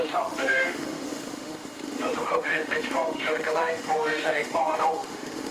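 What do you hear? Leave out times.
A man talking almost without pause, with the engines of solo sand-racing motorcycles running steadily underneath.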